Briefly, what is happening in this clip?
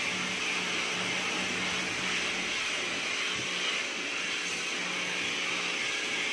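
Pump-fed jet of water spraying into a washing machine's plastic tub, rinsing out loosened grime: a steady hiss over a steady motor hum.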